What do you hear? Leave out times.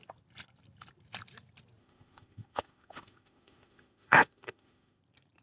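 Hands digging and squelching in wet mud.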